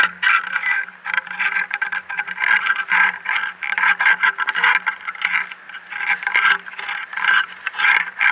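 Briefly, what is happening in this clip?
Irregular crackling and clicking with a few louder scrapes, picked up underwater by a camera in its waterproof housing.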